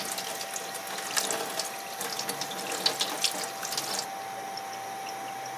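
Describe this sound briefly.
Tap water running into a stainless steel sink while small horse mackerel are cleaned by hand.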